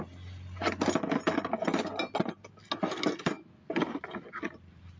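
Metal hand tools (wrenches and pliers) clinking and clattering against each other as a hand rummages through them in a tray. The clatter comes in quick flurries of knocks: a thick run from about a second in, and a shorter one near the end.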